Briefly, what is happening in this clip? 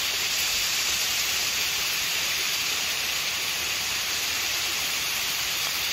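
Steady, even outdoor background hiss.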